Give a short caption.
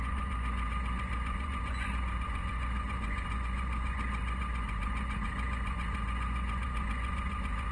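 Off-road buggy engine running steadily at idle, picked up close by an onboard camera.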